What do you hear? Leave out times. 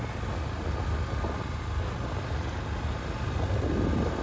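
Can-Am Outlander 650 ATV's V-twin engine running under way, with wind rumbling on the microphone.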